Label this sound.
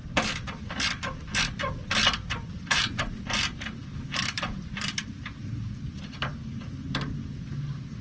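ratchet wrench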